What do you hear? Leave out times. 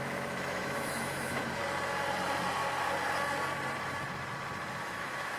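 Compact tractor engine running under load as the tractor moves in with its front loader to push over trees.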